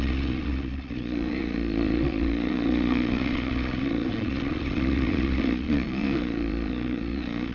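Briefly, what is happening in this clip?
KTM 990 Adventure's V-twin engine running at low revs, its note wavering up and down with the throttle as the motorcycle works slowly up a steep, rocky trail.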